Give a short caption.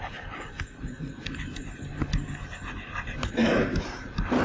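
A person's breathing close to the microphone.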